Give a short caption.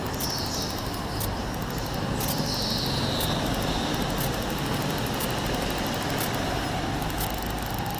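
Go-kart heard from on board, its engine running steadily through a lap, with brief high-pitched tyre squeals in the corners a few times.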